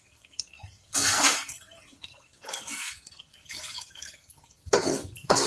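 A fork stirring thick chicken curry gravy in a nonstick wok, heard as several short wet stirring bursts with quiet gaps between them.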